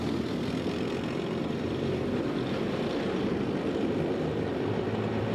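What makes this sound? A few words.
gunfire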